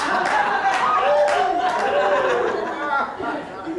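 Audience in a hall laughing and talking over one another, with a few scattered claps, dying down near the end.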